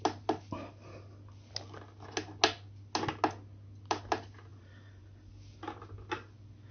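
About a dozen sharp plastic clicks in small groups as the push button on a Halloween novelty sound box is pressed again and again. The box plays nothing: it is not working.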